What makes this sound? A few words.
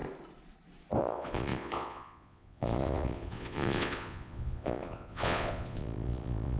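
tool handling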